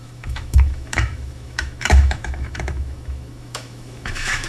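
Scattered clicks and knocks of a 3D-printed plastic housing and circuit boards being handled and set down on a silicone work mat, about one a second, with a short rustle near the end.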